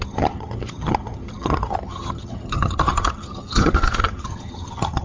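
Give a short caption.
Biting and chewing dry baked-clay rolls: a dense run of sharp crunches and crackles that keeps going with every bite.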